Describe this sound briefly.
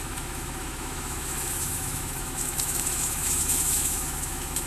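A boat's engine running steadily at idle, with a constant hiss of rain over it.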